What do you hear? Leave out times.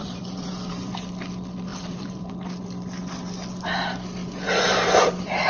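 A seafood shell being cracked and pulled apart by hand in disposable plastic gloves.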